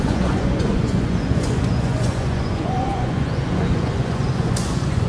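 Outdoor background sound: a steady low hum with scattered short, faint chirps and a few brief high ticks.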